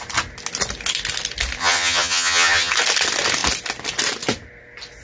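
Foil wrapper of a Magic: The Gathering set booster pack crinkling and crackling as it is handled and torn open, stopping about four and a half seconds in.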